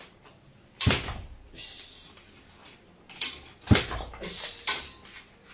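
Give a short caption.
A 400cc two-stroke engine being kick-started again and again.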